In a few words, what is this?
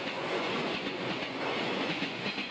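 train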